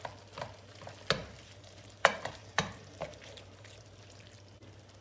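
Wooden spoon stirring leeks and tomatoes in a stone-coated pot, giving soft scrapes and light knocks against the pot over a faint sizzle. The stirring dies away about three and a half seconds in.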